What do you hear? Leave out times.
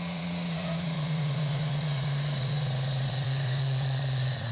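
Turbocharged diesel pulling tractor at full throttle dragging a weight sled.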